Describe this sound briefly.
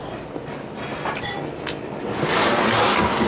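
Table sounds of eating with chopsticks: a few soft clicks.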